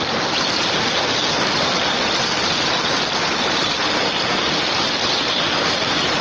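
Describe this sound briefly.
Steady rushing noise of water, even and unbroken.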